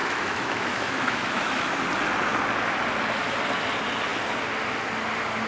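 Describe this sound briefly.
Road traffic: cars driving past one after another, their tyres hissing on wet, slushy pavement, the sound swelling and fading as each goes by.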